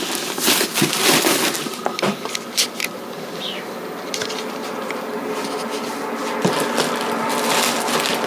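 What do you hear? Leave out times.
Clear plastic wrap crinkling and rustling as hands handle it and scissors cut it open, with many sharp crackles and snips throughout.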